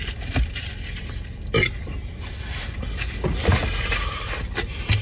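A few short, soft gulping and throat sounds from a man drinking lemonade from a plastic bottle, spread out over several seconds.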